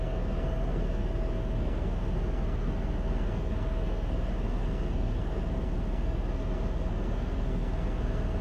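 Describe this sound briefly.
Tour helicopter in cruise flight heard from inside the cabin: the steady, loud drone of its rotor and turbine engine with a deep rumble underneath.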